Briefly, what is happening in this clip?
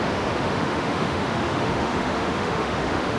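River water rushing over rocks through shallow riffles and rapids: a steady, even rush.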